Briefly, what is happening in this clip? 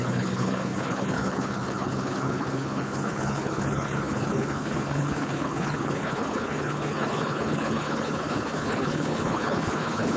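Steyr tractor's diesel engine running at full throttle under load, pulling a loaded trailer.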